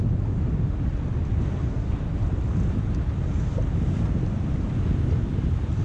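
Steady wind rumbling on the microphone over the wash of water around a kayak being paddled.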